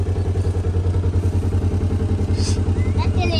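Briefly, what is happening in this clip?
Polaris side-by-side utility vehicle's engine idling steadily, an even low hum.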